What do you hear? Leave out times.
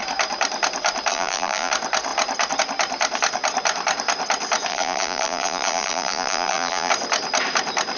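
Homemade Stirling engine with an aluminium soft-drink-can displacer running.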